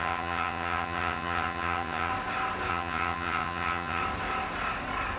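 GM DC3-series label finishing machine running at high speed, its double-stroke semi-rotary die cutter cutting a web of small labels. The sound is a steady machine noise with an even, rapid pulsing over a constant whine.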